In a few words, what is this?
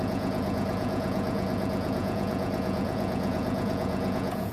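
air compressor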